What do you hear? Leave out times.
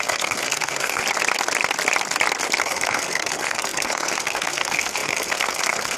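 A large crowd applauding steadily and without a break, with many hands clapping close by.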